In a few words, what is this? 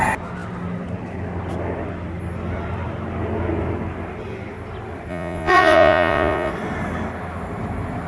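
train horn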